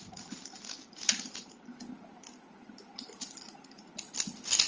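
Plastic gears and layers of a Fangcun Geared Mixup puzzle cube clicking as it is turned by hand: a spell of quick clicks with one sharper click just over a second in, a quieter stretch, then another run of clicks near the end.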